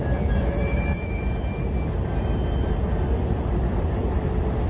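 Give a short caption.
A heavy work train of loaded rail-carrying flat wagons rolling slowly out of a tunnel, pushed from the rear by a DF4B diesel-electric locomotive: a steady low rumble of wheels on rail and diesel engine.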